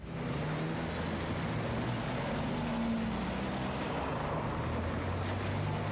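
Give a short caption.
City street traffic: vehicle engines running close by over a steady wash of road and street noise.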